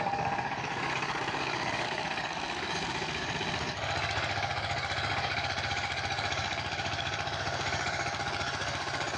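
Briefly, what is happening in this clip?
A 16 hp single-cylinder diesel engine on a two-wheel power tiller runs steadily under load while the tiller's rotary blades work the soil.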